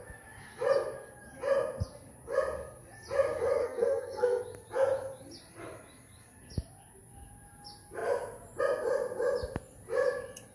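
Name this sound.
dog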